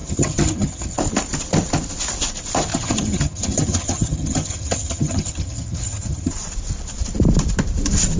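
Pigeons scuffling in a cardboard-box nest: a pigeon squab defending the nest with irregular sharp taps and wing slaps against the box, mixed with short low calls. Heavier thumps come about seven and a half seconds in and again near the end.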